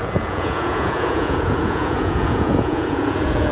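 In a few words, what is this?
jet airliner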